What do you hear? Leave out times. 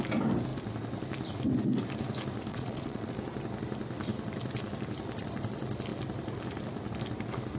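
Tomato broth boiling in a pan, a faint steady bubbling.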